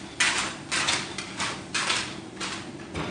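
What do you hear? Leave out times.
Scattered faint knocks and rustles of a person moving about and handling household things.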